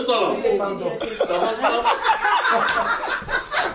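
Several people laughing and chuckling, mixed with bits of talk, as the cast breaks up after a fluffed line.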